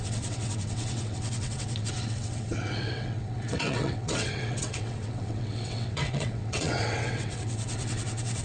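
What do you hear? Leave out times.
Scattered clinks and knocks of a wire roasting rack in an enamel roasting pan as a raw pork roast is handled and turned.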